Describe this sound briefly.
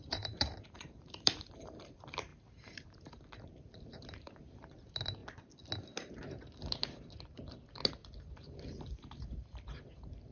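Kittens eating from ceramic bowls close up: steady chewing with many irregular small sharp clicks.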